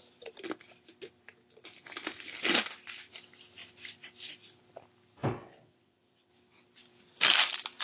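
Small clicks and crackles from a plastic soda bottle being handled, then a single thump as it is set down on the table. Near the end comes loud crinkling and tearing of a plastic candy wrapper being opened.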